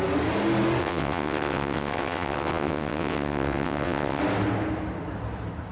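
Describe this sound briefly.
Earth Authority monster truck's supercharged V8 revving hard.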